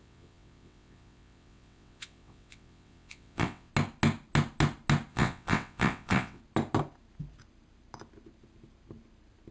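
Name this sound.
screwdriver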